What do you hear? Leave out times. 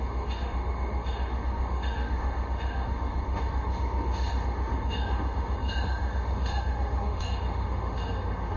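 Sierra Railroad diesel locomotive running, a steady deep rumble.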